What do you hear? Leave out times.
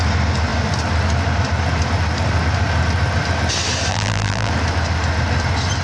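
CSX freight train crossing a steel girder bridge: diesel locomotive engines running with a steady low drone and wheels clicking over the rails.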